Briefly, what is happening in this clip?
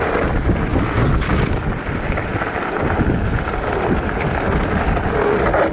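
Wind buffeting the camera microphone over the rumble of mountain-bike tyres rolling down a gravel track.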